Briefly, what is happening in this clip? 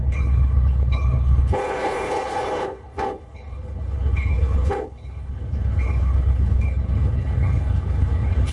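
Freight trains passing close by in a run of short clips that cut in and out abruptly: heavy diesel locomotive rumble and wheels on rail, with air horns sounding.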